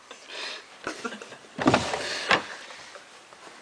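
A few short scraping and rubbing sounds of something being slid and handled, the loudest about two seconds in.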